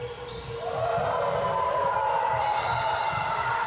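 Voices echoing in a gymnasium, growing louder about a second in and held for a couple of seconds, over faint thuds of players' footsteps on the hardwood court.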